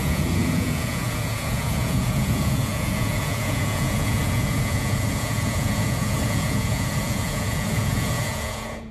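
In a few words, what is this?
car engine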